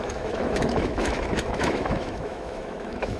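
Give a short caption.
Wind buffeting the microphone while riding an e-bike, with a dense low rumble and many scattered rattling clicks.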